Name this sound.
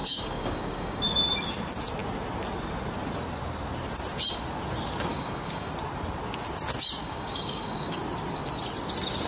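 insect buzz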